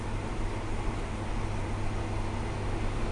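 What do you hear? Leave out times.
CrossCountry HST running along the line: a steady low hum of the train under way.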